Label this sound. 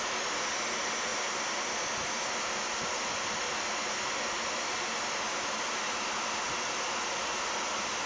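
hair dryer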